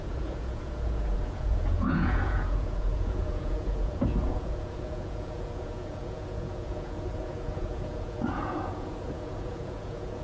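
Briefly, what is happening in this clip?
Handling sounds of a model bridge being picked up and set in place on a model railway layout.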